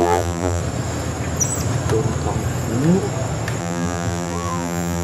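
Steady high-pitched drone of insects, with a few short, faint rising and falling calls and a single sharp click about one and a half seconds in.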